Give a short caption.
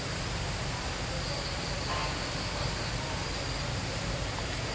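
Insects trilling in an even pulsing rhythm at a high pitch over a low outdoor rumble.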